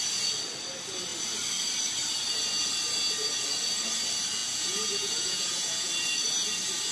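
Steady background hiss with faint, indistinct voices under it.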